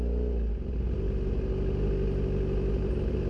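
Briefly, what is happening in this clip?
Kawasaki sportbike fitted with an SC-Project aftermarket exhaust, idling at a standstill.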